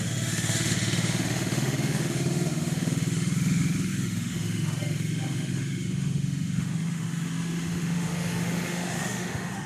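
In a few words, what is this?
engine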